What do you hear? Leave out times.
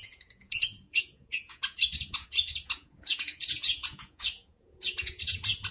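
Long-tailed shrike (cendet) singing: rapid runs of short, sharp, high-pitched chattering notes in phrases broken by brief pauses.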